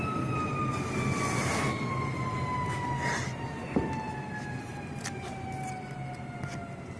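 A motor on the CNC vibrating knife cutting machine spinning down: a whine that falls slowly and steadily in pitch. Over it come the scrape and rustle of cut drywall pieces being handled, and a sharp knock about four seconds in.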